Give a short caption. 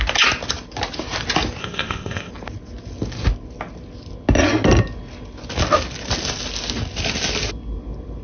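Plastic food packaging being crinkled and torn open by hand.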